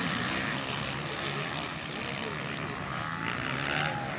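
Several motocross bikes running on the track, their engines buzzing and revving as the riders race, with the pitch rising and falling late on.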